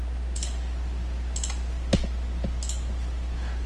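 A handful of light computer mouse clicks, about five spread across the few seconds, over a steady low electrical hum.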